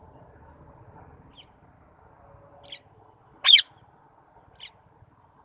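Rose-ringed parakeet giving one loud, short shriek just before three and a half seconds in, with a few fainter brief chirps before and after it.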